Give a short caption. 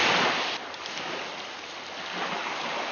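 Small sea waves washing onto a beach.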